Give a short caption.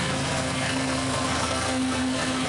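Canadian Pacific GE diesel freight locomotives running as they approach.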